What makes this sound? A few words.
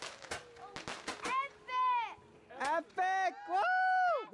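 fireworks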